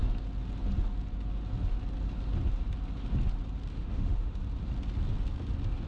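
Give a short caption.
Road noise of a moving car heard from inside the cabin through a dash-mounted GoPro: a steady low rumble of tyres and engine, with a faint steady whine.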